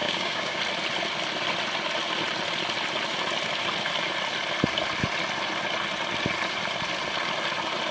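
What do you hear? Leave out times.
A small spring waterfall spilling from a rock ledge and splashing onto stones: a steady rush of falling water.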